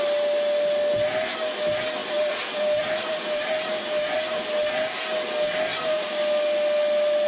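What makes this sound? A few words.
vacuum cleaner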